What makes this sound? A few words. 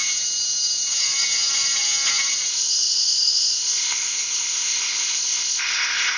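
milling machine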